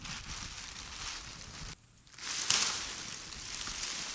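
Fabric of a pop-up ice-fishing tent rustling and flapping as it is unfolded and opened, with wind buffeting the microphone. There is a brief lull about two seconds in, then a louder rush of fabric noise just before three seconds.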